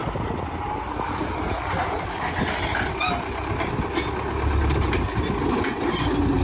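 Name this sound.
tractor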